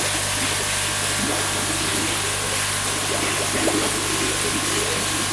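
Steady rush of running water with an even low hum beneath it, and one short click near the end.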